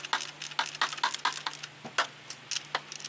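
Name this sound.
socket wrench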